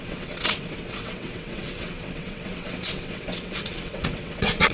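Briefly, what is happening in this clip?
Kitchen knife slicing through a peeled raw chayote and knocking on a plastic cutting board: irregular crisp cuts and sharp taps, some in quick clusters.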